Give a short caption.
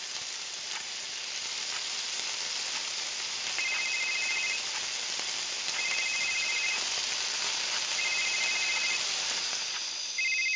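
An egg frying in a small pan.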